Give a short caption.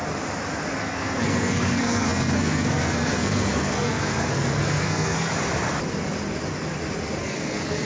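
Road traffic: motor vehicles running past with a steady engine hum and tyre noise. The sound changes abruptly several times.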